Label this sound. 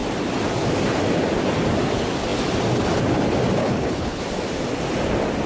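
wind and water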